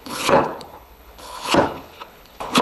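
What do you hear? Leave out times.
Wide-bladed cleaver slicing onion on a wooden cutting board: a long series of separate drawn, scraping cuts.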